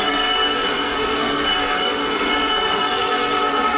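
Comfee vertical slow juicer running: its electric motor and auger turn steadily as they crush carrot and orange pieces, giving an even whirr with a steady high whine over it.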